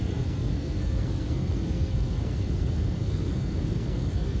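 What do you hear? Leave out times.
Steady low rumble of engine and airflow noise inside a jet airliner's cabin, heard at a window seat as the plane descends toward landing.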